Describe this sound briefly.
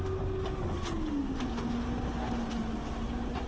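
Autocar/Heil front-loader garbage truck's diesel engine running under load, its pitch rising and falling several times as the truck drives and works its hydraulics, heard from inside the hopper. Scattered metal knocks and rattles from the body and the packer panel as it moves through the trash.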